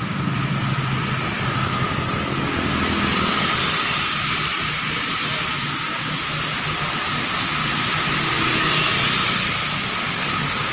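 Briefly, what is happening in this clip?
Traffic passing close by on a wet highway: tyres hissing on wet asphalt, with bus engines and motorcycles going by one after another, their engine notes rising and falling as each one passes.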